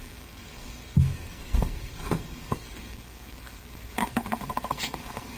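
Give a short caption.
Handling noise from small metal engine parts being worked by hand.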